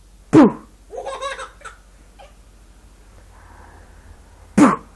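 Baby giggling in a short burst of laughter about a second in, answering a loud sudden call that falls steeply in pitch just before it. A second such falling call comes near the end.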